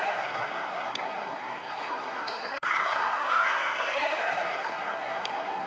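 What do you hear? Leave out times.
Players' voices shouting and calling across a large, echoing sports hall during a futsal game, with the ball thudding on the floor.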